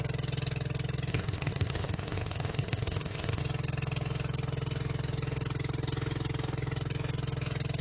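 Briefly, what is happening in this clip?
Engine of a motorized outrigger boat running steadily under way, an even drone, with water rushing past the hull.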